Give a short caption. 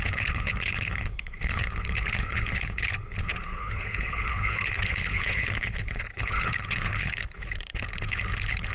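Danchee RidgeRock RC rock crawler's electric motor and gears whining as it drives through snow, the pitch rising and falling with the throttle. Heard from the onboard camera, with a low rumble and frequent knocks as the truck bounces along.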